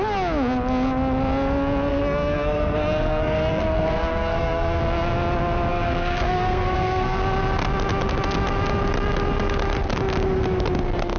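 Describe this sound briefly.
Kawasaki Ninja ZX-10R inline-four engine heard from the rider's seat while riding at speed.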